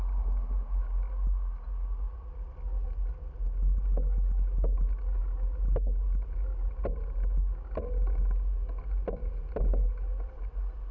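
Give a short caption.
Wind buffeting the microphone of a camera on a moving bicycle, a heavy rumbling rush. Short rattling clicks come from the mount or bike over bumps.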